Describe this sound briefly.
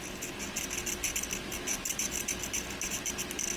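A small metal tool scraping rapidly at a blackened soldering iron tip in many short, scratchy strokes, clearing the carbon coating so the tip will take solder again.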